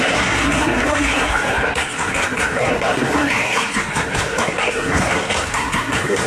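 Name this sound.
passing train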